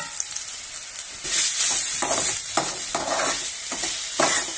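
Chopped onion sizzling as it fries in hot mustard oil in a kadai, set to brown; the sizzle gets louder about one and a half seconds in. A spatula stirs and scrapes through it a few times.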